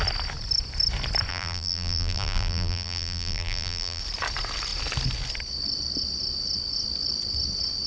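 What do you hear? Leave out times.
Crickets chirping in a steady, high-pitched pulsing trill.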